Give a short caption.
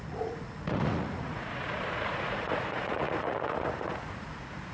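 Aerial firework shells bursting.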